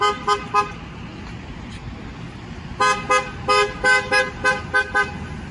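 Car horn honking in short, quick toots: a burst of four beeps at the start, then a longer run of about eight beeps from about two and a half seconds in, and more near the end.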